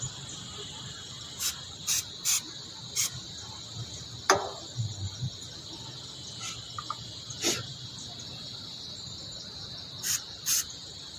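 Steady high-pitched chirring of crickets or similar insects, broken by about nine short, sharp bursts at irregular intervals.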